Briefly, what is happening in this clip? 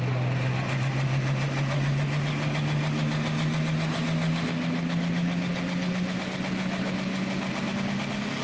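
Pro Stock pulling tractor's diesel engine at full throttle dragging the weight sled.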